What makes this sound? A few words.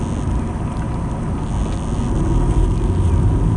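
car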